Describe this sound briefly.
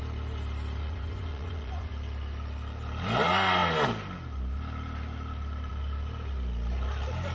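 Ferrari V8 engine idling.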